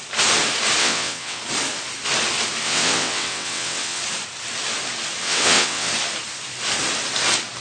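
Packages rustling as they are stuffed by hand into a post-office mail bag, in irregular surges of rustling noise.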